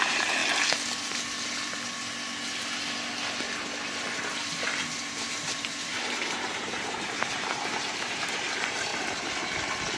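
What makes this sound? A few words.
garden hose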